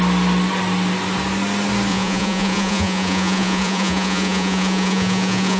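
Countertop blender running at a steady speed, a constant motor hum over a whirring rush, as it blends a liquid pancake batter of eggs, milk, flour and oil.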